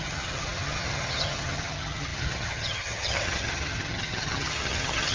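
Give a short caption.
Open-air ambience: an irregular low wind rumble on the microphone.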